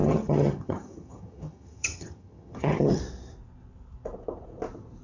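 Small parts from a Watts 009 backflow preventer's check assembly, a coil spring and check disc, being handled and set down on a tabletop: light rustling, a sharp click about two seconds in, then a dull thump, and a few faint clicks near the end.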